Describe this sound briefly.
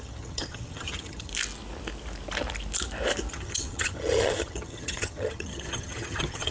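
Close-up mouth sounds of a person eating instant noodles: chewing with scattered short clicks and a few wet smears of sound.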